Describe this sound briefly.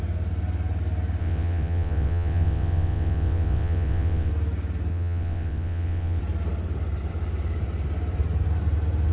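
Side-by-side utility vehicle's engine running steadily, a continuous low drone.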